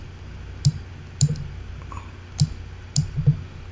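Computer mouse buttons clicking, about half a dozen sharp clicks at uneven intervals, as points of a shape are grabbed and dragged in PowerPoint.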